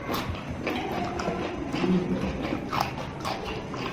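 Close-miked eating sounds: chewing and lip smacks as rice and chickpeas are eaten by hand, with sharp wet clicks scattered irregularly through.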